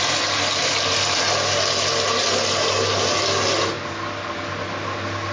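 Tap water running into a stainless steel pot, shut off about three and a half seconds in. A low steady hum runs underneath.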